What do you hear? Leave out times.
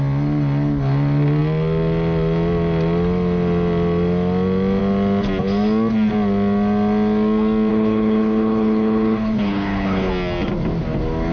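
An off-road competition car's engine heard from inside its cab, revving up and down over and over as the car is driven across rough ground, with knocks over the bumps.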